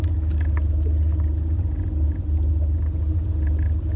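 A boat's motor running steadily at trolling speed, a low, even rumble with a steady hum above it. A few faint knocks come over it.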